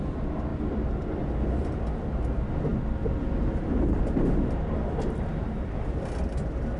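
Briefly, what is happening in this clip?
Running noise inside a Keikyu 2100-series electric train at speed: a steady rumble of wheels on rails with faint steady tones.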